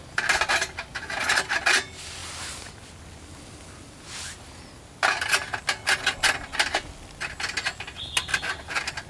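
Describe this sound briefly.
Scattered bursts of metallic clinks and rattles with some rustling, about six clusters with quiet gaps between them: the Bushbox XL folding camp stove and cooking gear being handled and set up.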